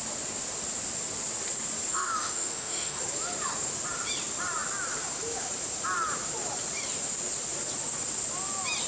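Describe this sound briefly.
Steady high-pitched drone of cicadas.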